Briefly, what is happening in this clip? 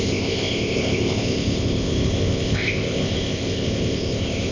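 Steady drone and hiss of workshop machinery with a faint steady hum, unchanged whether the welding arc is lit or not.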